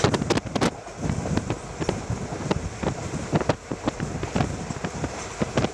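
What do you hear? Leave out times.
Indian Railways train running at speed, heard from on board: a steady rumble with wheels clattering and clicking irregularly over the rails.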